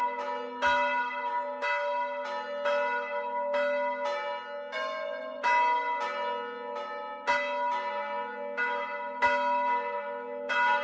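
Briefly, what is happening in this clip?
A set of four hand-rung church bells, the largest an A bell cast by De Poli in 1921 and the other three cast by Paolo Capanni in 1951, ringing in a continuous pattern.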